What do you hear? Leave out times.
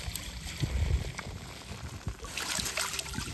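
Seawater splashing and trickling around a mesh fish trap as it is dipped and shaken in the water, in irregular sloshes, with wind rumbling on the microphone.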